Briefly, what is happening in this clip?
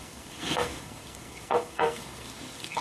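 A young chicken pecking at the head of a small round toy drum with its beak: irregular sharp taps, some single and some in quick runs of two to four, with short high cheeps now and then.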